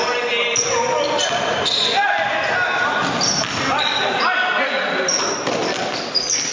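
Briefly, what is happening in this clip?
Basketball game sounds: a basketball bouncing repeatedly on the gym floor amid players' shouted calls, with the echo of a large gym.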